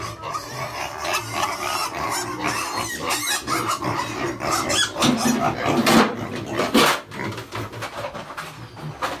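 Piglets squealing and grunting, an irregular run of cries that is loudest about five and a half to six and a half seconds in.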